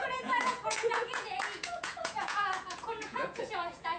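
A small audience clapping, scattered claps mixed with people's voices and laughter.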